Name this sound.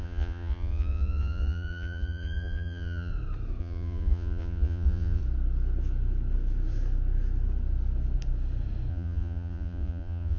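siren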